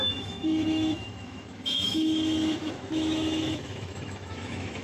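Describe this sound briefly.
Town street traffic heard from inside a moving car.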